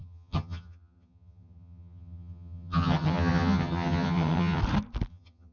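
FPV quadcopter crashing, recorded on its own onboard GoPro: a few sharp cracks and knocks with one hard hit about half a second in, then the motors stop. About two and a half seconds in, the motors spin back up with a whine that swoops up and down in pitch for about two seconds. A steady rushing noise follows near the end.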